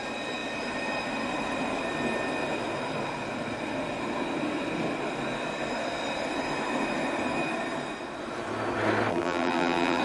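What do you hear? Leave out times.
Alstom Citadis tram passing close by on curved track: wheels rumbling on the rails with a steady, high-pitched multi-tone squeal.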